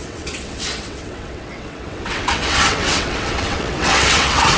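Crinkling and rustling from a cardboard spaghetti box and dry spaghetti being handled, in a few short bursts, the longest near the end.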